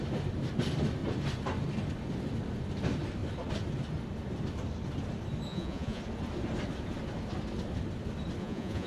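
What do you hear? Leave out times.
Passenger express coaches running at speed: a steady rumble of wheels on rail with repeated clickety-clack over the rail joints, heard close up from the side of the moving coach.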